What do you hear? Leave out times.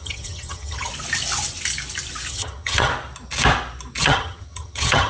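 Kitchen tap running water into a steel sink in a steady hiss.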